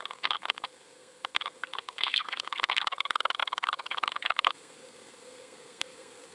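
Water noise picked up by a GoFish Cam line-mounted camera as a hooked largemouth bass thrashes near it: crackling bursts of rushing water with many sharp clicks that stop abruptly about five seconds in. After that comes a faint steady hiss with a thin steady tone, and a single click about a second later.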